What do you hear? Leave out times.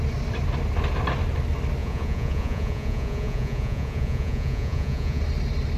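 Diesel engines of heavy construction machinery running steadily with a low drone.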